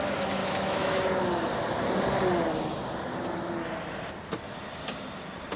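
Scania truck's diesel engine pulling a heavy load of logs through mud, its pitch sagging slowly about halfway through, then running quieter with a few short knocks near the end.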